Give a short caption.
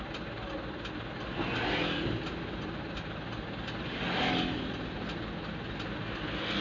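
Road traffic passing a stopped truck, heard from inside the cab: cars and motorcycles go by one after another, each swelling and fading.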